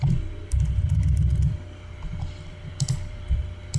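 Scattered computer keyboard and mouse clicks as shapes are moved on screen, with a low muffled rumble for about a second, starting just under a second in.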